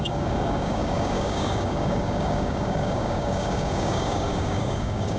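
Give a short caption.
Motorcycle running at steady cruising speed, with wind rushing over the helmet-mounted microphone.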